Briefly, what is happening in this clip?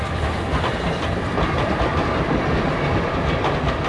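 Lambton tank no.29, a steam 0-6-2 tank locomotive, approaching under steam with a carriage.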